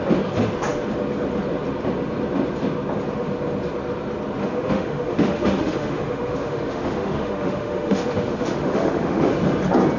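Moving suburban electric train heard from inside the carriage: steady running noise under a steady hum. Scattered short knocks and clicks come from the wheels.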